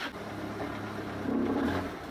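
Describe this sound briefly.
Longtail boat engine chugging at idle with a rapid, even beat.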